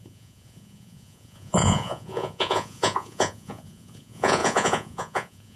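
Handling noises on a workbench: near silence, then a sudden thump about one and a half seconds in, followed by irregular knocks and rustles as the power cables and the graphics card are handled.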